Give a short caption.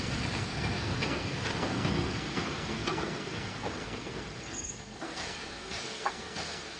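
Metre-gauge steam train passing close by: the locomotive and coaches rumble along with steam hissing.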